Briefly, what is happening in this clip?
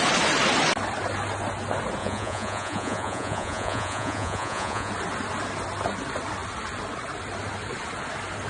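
Floodwater pouring into a flooded underground car park, a loud steady rush of water.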